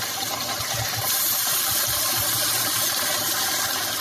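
Steady hiss of vegetables cooking in a hot steel pot as chopped tomatoes are tipped in from a steel plate. It grows louder about a second in and then slowly fades, with a few soft low thumps.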